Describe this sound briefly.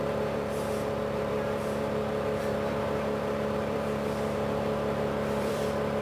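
A truck crane's engine runs steadily at low speed.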